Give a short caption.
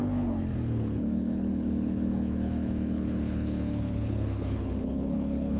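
ATV engine running while riding.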